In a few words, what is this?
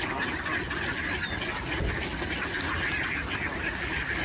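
ducks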